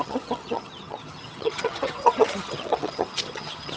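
Chickens clucking in many short, scattered notes, with a few sharp knocks among them.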